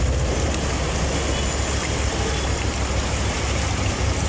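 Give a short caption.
Floodwater sloshing and rushing steadily around a vehicle wading through a flooded street, over a constant low rumble.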